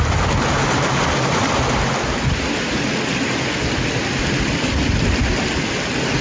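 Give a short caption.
A shallow stream rushing over stones, a steady wash of running water.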